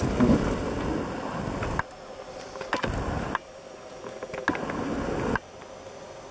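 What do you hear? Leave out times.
Rustling and shuffling as a dog moves and noses among a pile of plush stuffed toys, with about six sharp clicks spread through it.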